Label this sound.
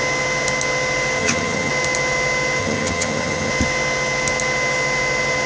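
computer mouse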